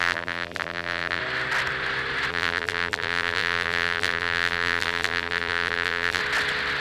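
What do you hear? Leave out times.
Motorcycle engine running steadily while riding at road speed, under heavy wind and road noise.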